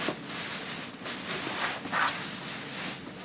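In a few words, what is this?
plastic bag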